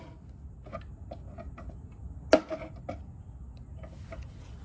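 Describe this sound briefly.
Lineman's pliers hammering on a flathead screwdriver set against a knockout in a polymer electrical box, driving the knockout out.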